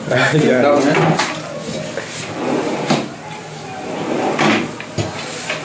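Kitchen cabinet drawers being pulled out and pushed shut on their runners, with several sharp knocks as they stop, the loudest about three-quarters of the way through.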